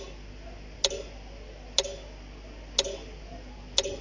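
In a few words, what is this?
timer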